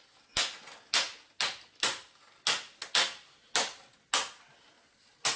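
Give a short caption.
Plastic snap clips of a Dell Inspiron 17 3721's screen bezel popping loose as the bezel is prised off by hand.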